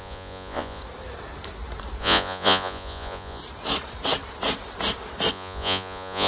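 Honeybees buzzing around an open hive. From about two seconds in, a run of regular short swishing strokes, a little over two a second, from the beekeeper working at the top of the hive box.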